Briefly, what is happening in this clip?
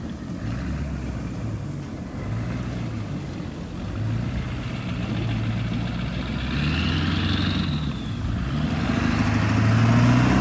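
Ford F-250's 7.3-litre turbo diesel engine running under load while towing a detached steel truck bed on a chain.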